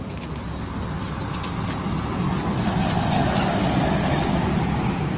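A passing motor vehicle: a steady low rumble that swells to its loudest about three and a half seconds in, then fades.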